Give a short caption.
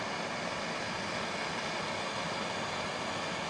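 Propane torch on a gas cylinder burning steadily with an even rushing hiss, heating a steel bar held in a clamp so that it can be bent.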